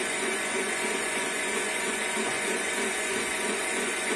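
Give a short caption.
Electric stand mixer running steadily, its beater whipping pastry cream in a stainless steel bowl toward stiff peaks: a constant motor whir with a steady whine.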